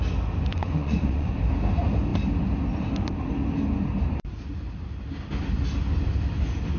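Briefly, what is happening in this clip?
Train running on the rails.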